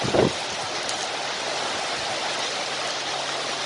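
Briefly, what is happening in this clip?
Heavy rain falling steadily on an orange orchard, an even hiss and patter, with a few short sharp knocks standing out above it.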